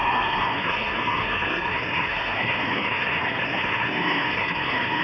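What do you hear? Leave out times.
Fire engine and ambulance engines running as the vehicles pull up, a steady engine hum under a haze of noise with a few faint, slowly rising tones.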